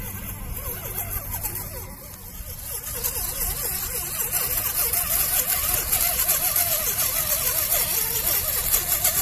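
Electric motor and gearbox of an MN-D90 1:12 RC crawler, a 390 brushed motor driving a Pangolin gearbox, whirring as the truck crawls over dirt; its pitch wavers and it grows louder from about three and a half seconds in.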